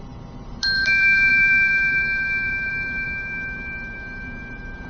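A recorded bell sample played back: the bell is struck about a second in, with a second strike a moment later. It then rings on several clear, steady tones that slowly fade away.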